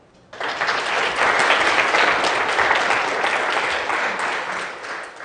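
Audience applauding, starting suddenly just under half a second in and fading out near the end.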